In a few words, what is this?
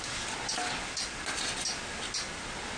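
ticking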